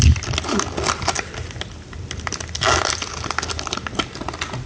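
The foil wrapper of a baseball card pack being torn open and crinkled, with a series of short crackles and two louder rips, one about a quarter second in and one near three seconds in.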